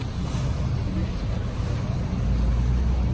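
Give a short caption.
Small motor tour boat under way: a steady low rumble of engine and rushing water, with wind buffeting the microphone.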